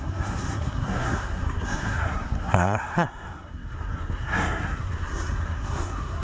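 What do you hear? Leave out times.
Motorcycle engine running at low speed as the bike rolls off and rides slowly, picked up by a camera mounted on the handlebars.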